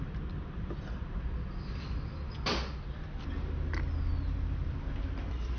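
Steady low rumble of an engine running, with one sharp knock about two and a half seconds in and a short burst of clicking and rattling near the end.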